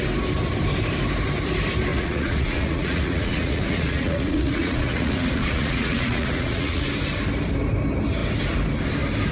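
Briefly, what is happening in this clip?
Steady machine noise and hiss of a silicone-molding workshop. The high hiss cuts out briefly several times, with a few short high squeaks and a couple of sharp clicks over it.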